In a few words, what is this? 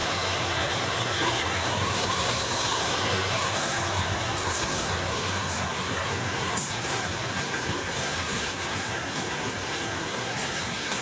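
freight train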